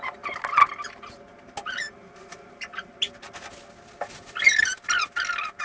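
Rustling and handling noises: clusters of crackling from a plastic bag being handled, loudest around the start and again about four and a half seconds in, with a few light knocks.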